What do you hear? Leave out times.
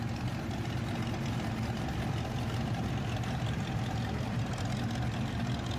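1969 Dodge Charger's V8 engine idling steadily, loud and unrevved.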